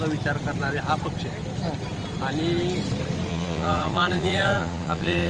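A man's voice speaking into a handheld microphone in short phrases with brief pauses, over a steady low background rumble.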